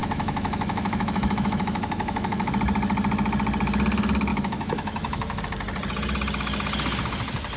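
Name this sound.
car engine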